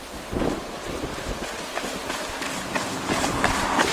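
A person running on a tarmac road, footfalls about three a second, growing louder towards the end as the runner comes close, over a steady hiss.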